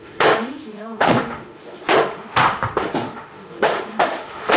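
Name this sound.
workout impacts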